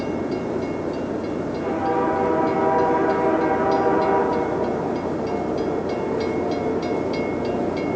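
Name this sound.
train horn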